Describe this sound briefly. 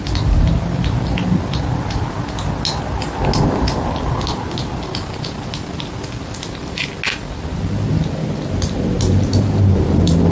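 Hedgehog eating from a dish: faint, irregular clicks and smacks of chewing.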